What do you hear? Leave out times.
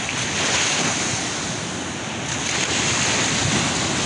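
Sea waves washing up a sandy beach.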